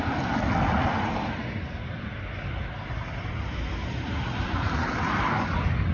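Jet engines of a taxiing Boeing 737-800, its CFM56-7B turbofans running at low taxi power: a steady rumble and roar that swells slightly about a second in and again near the end.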